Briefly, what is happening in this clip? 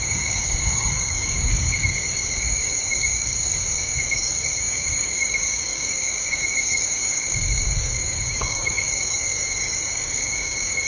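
Steady chorus of night insects, several constant high-pitched trills layered on top of each other.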